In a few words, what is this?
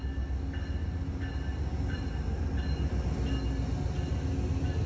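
locomotive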